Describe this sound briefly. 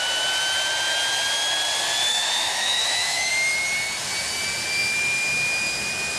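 Rolls-Royce Spey turbofans of a Hawker Siddeley Nimrod on a ground engine run, over a steady rushing roar.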